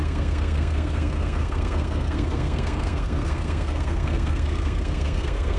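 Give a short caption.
UTB 445 tractor's four-cylinder diesel engine idling, heard from inside the cab.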